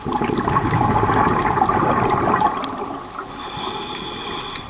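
Scuba diver breathing through a regulator underwater: a long exhalation of bubbles from about half a second to two and a half seconds in, then a quieter hissing inhalation with a faint whistle.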